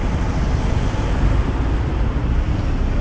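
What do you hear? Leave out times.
City street traffic.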